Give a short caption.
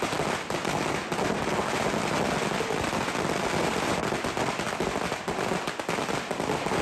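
Dense, continuous crackling and popping of many firecrackers and fireworks going off at once, the bangs packed so close there is barely a gap.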